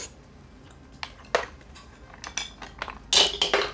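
Chopsticks dropped, clattering in a quick run of sharp clinks about three seconds in, after a few lighter utensil clicks.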